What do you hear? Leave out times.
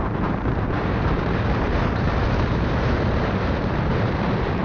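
Wind rushing over the microphone on a moving Yamaha Tricity 125 scooter, with its single-cylinder engine running underneath.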